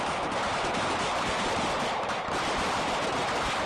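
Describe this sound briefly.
Many pistols firing at once along a firing line, the shots overlapping into a dense, continuous crackle of gunfire.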